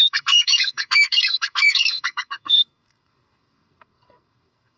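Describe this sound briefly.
Grey francolin (teetar) calling.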